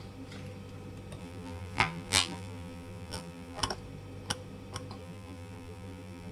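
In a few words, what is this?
watch tools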